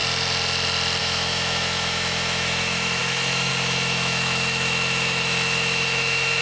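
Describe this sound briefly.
Skil variable-speed corded jigsaw cutting through a sheet of HDPE plastic, its motor running steadily at a constant pitch under load.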